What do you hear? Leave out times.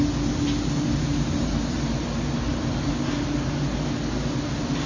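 Steady low hum and airy rush of a paint booth's ventilation fans running, with a few faint ticks.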